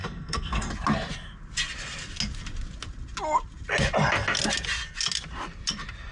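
Hand tool working the T50 Torx bolts of a drive-motor mounting to slacken them: irregular metallic clicks and clinks of tool on bolt, busiest around the middle, with a short creak as a bolt turns.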